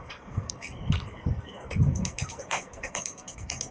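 Hand scraping and squeezing damp red clay paste mixed with crushed slate pencil on a steel plate: soft low squishing with many sharp, gritty clicks and crackles scattered through it, thickest in the second half.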